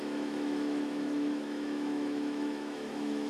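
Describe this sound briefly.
Boat's outboard motor running at a steady speed, an even engine drone with a constant hiss of noise above it.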